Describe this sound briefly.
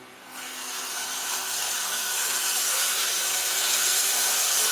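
150-grit sandpaper rubbing against a small wooden yoyo half spinning on a Record Power wood lathe: a steady hiss of abrasive on wood over the lathe motor's hum.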